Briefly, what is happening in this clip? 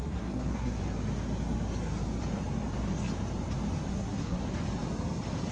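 Steady low rumble with a hiss over it, unbroken throughout, with no animal calls standing out.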